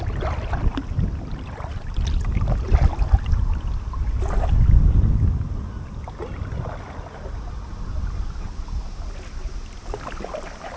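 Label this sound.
kayak paddle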